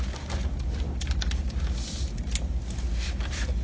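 Pages of a hardcover picture book being turned and handled: light paper rustles and small clicks over a low steady room hum.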